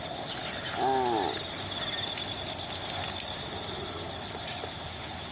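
Steady chorus of insects, several high-pitched, finely pulsing trills that run on without a break. A short spoken word comes about half a second in.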